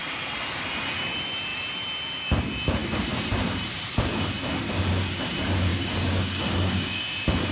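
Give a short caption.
Jet dragster's turbine engine running while the car stands at the line: a steady high whine that steps up in pitch a few times.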